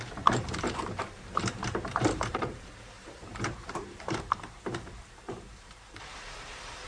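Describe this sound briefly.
Water-mill gearing turning.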